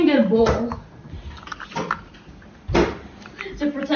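A child's voice for about the first second, with no clear words, then a quiet room with a few light clicks and knocks, the sharpest about three seconds in.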